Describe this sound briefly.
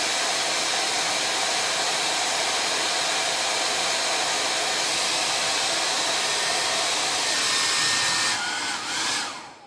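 Hair dryer running on its high setting, a loud, steady rush of blowing air.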